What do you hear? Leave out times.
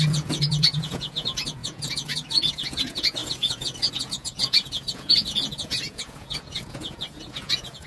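Canaries chirping in a quick, continuous run of high twitters.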